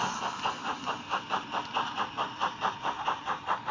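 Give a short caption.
DCC sound decoder in a Bachmann Jubilee model steam locomotive playing steam engine sound through a small bass-enhanced speaker.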